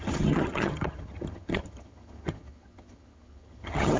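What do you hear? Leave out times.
Leaves and twigs brushing and tapping against a phone pushed into the foliage at a bird's nest: scattered rustles and clicks.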